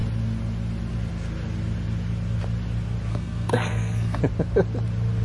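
Lawnmower engine running steadily with a low, even hum. A few short, sharp sounds break in about three and a half to four and a half seconds in.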